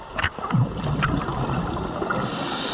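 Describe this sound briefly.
A scuba diver breathing through a regulator underwater.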